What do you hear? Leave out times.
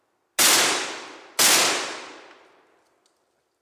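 Five 12-gauge shotgun slug shots.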